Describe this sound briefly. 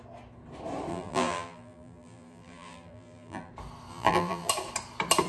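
Gas stove burner being lit with a handheld lighter.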